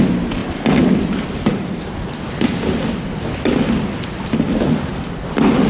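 A long-handled barn scraper is worked over the bedding of cow stalls in repeated strokes. Each stroke gives a sharp knock followed by a short scrape, roughly once a second.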